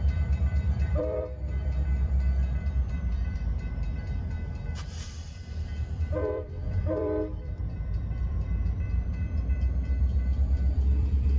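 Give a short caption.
A CSX diesel locomotive, number 6207 leading, approaches and rolls past, its engine rumbling louder as it nears. It sounds short horn blasts.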